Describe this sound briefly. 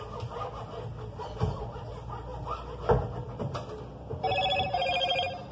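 Knocks and rattles of items being moved around inside an open refrigerator.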